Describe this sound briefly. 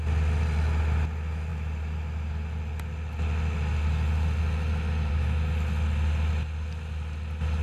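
John Deere tractor's diesel engine running steadily under load as it pulls a corn planter through the field.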